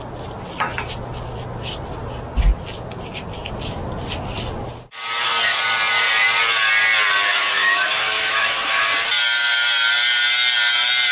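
Short scraping strokes of a hand brush on a steel wheel hub. About four and a half seconds in, an angle grinder takes over, grinding rust off steel tube with its whine dipping and shifting in pitch as the disc is pressed into the metal.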